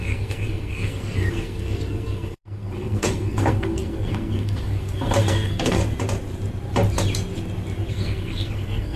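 A metal spoon clinking and scraping against a steel plate several times, loudest about five and a half seconds in, with faint bird chirps in the background.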